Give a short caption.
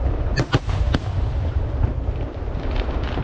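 Aerial firework shells launching and bursting: a run of sharp bangs at irregular intervals, several of them loud, over a steady low rumble.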